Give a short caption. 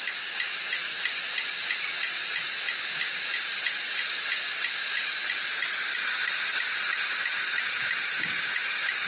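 Opened Hitachi Deskstar 7K250 hard drive running.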